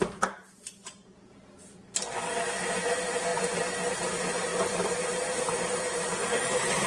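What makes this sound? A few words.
stand mixer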